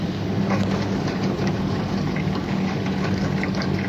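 A tabby cat crunching dry cat food, a run of small irregular crunches, over a steady low hum.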